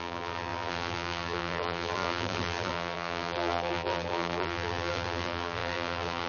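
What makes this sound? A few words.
horn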